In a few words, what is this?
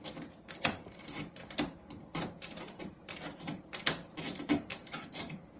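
clicks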